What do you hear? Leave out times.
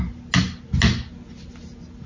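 Sharp clicks and taps of a screwdriver and a Yamaha Moto-4 350 carburetor being picked up and handled.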